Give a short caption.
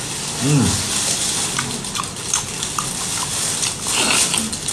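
Close-up wet chewing, lip-smacking and slurping of a person eating boiled octopus tentacles, with many small clicks and a few short sucking slurps.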